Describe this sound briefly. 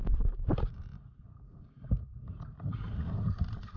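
Water splashing and sloshing around a diver's fin at the foot of an entry ladder.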